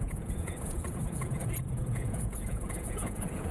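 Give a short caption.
Engine and tyre noise of a Lexus IS heard from inside its cabin while driving on snow-covered roads, a steady low rumble.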